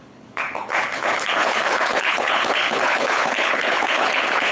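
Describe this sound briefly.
Audience applauding.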